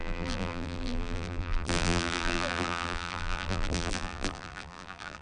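Car crash heard from inside the car: about one and a half seconds in, a loud hit and scrape lasting about a second as the car runs up onto the roadside curb, then a run of sharp clicks and rattles, over steady road and cabin noise.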